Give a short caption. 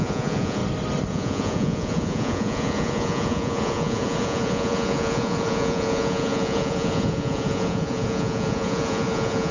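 Vehicle engine running under way at a steady cruising speed.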